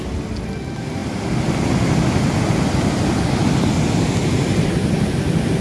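Steady rushing of a muddy, fast-flowing river running past a low concrete bridge, growing louder about a second in.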